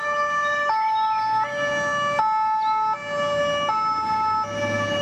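Swiss ambulance's two-tone siren, stepping back and forth between a low and a high note, each held for about three-quarters of a second. A low engine rumble swells near the end as the vehicle passes.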